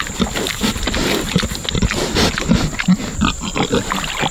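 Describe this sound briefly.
A group of pigs grunting and eating at a feeder.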